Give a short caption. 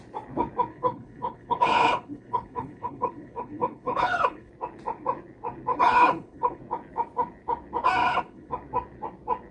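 A flock of Silver Laced Wyandotte chickens clucking.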